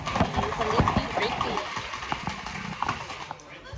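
A toast of "cin cin" spoken at a table, followed by a scatter of short, light clicks and knocks that fade out toward the end.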